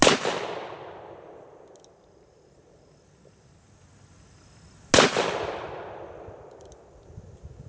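Two shots from a Pietta 1863 Remington pocket percussion revolver, a .31-calibre black-powder cap-and-ball gun, about five seconds apart. Each is a sharp crack with an echo that fades over about a second. Faint clicks come between the shots.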